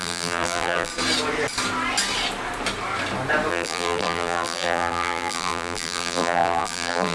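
A spatula scraping and clanking against a metal wok, stirring sliced onions as they fry in oil with a steady sizzle.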